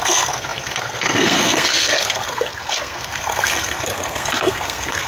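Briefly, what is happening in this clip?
A crowd of tilapia thrashing at the water's surface in a feeding frenzy, a continuous churning splash with many quick sharp splashes over it.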